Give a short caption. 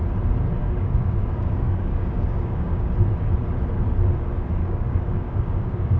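Car driving at a steady speed: a steady low rumble of road and engine noise, with no change in speed.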